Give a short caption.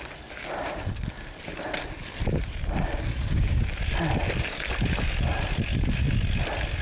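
Mountain bike rattling and clattering over rocky trail.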